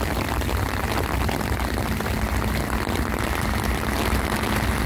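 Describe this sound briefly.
Steady rain.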